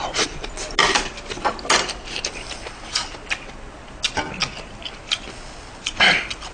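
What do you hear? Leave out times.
A man eating at a close microphone: irregular mouth sounds of chewing and smacking on spicy braised chicken stew, with scattered sharp clicks of a spoon against the pot and a steel bowl.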